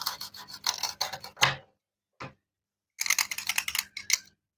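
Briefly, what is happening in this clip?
Toy plastic and wooden play-food pieces handled by hand: short bursts of clicking, knocking and clattering as pieces are pulled apart, set down on a wooden cutting board and rummaged in a wooden crate, with quiet gaps between.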